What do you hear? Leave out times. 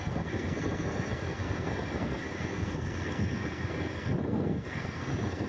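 Motorcycle riding at speed: steady engine and road noise with wind rushing over the microphone, and a thin high whine that wavers in pitch through most of it.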